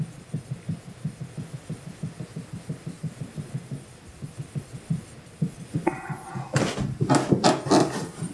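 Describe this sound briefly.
Gyuto blade stroked back and forth on a soft uchigumori natural whetstone under fingertip pressure, making an even run of soft, low rubbing strokes: the polishing stage after the 3K stone.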